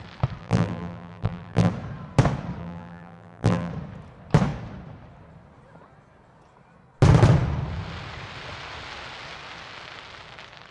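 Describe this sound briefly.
Fireworks show.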